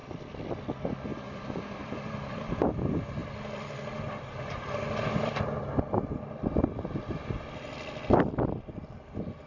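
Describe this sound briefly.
Cummins 10.8 L inline-six diesel engine of a mixer truck running steadily, with gusts of wind buffeting the microphone several times.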